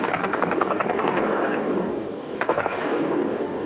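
Bursts of automatic gunfire: a long rapid burst of about two seconds, then a shorter burst about two and a half seconds in.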